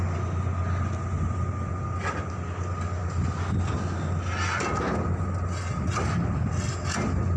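Steady low machinery hum with a thin high whine, and scattered metal knocks and clanks, the loudest about four and a half seconds in.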